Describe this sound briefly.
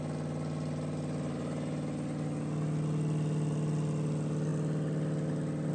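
Freshly rebuilt Pontiac 400 V8, bored to 406 cubic inches, running steadily on an engine run stand during its first start.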